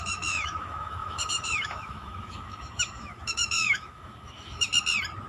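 A bird calling repeatedly in open farmland, short harsh calls that each drop in pitch, coming about once every second or so, over a steady faint high tone.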